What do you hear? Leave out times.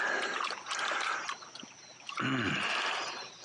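Shallow pond water splashing, trickling and dripping, with scattered small clicks, as a freshly landed peacock bass is handled in the water.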